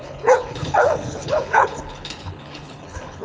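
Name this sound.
dog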